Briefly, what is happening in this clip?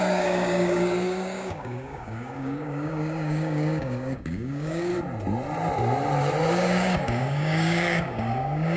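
Engines revving hard during donuts.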